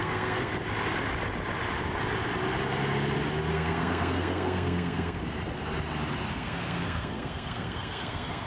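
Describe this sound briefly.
Diesel city buses running and pulling away from a stop, a steady mechanical drone.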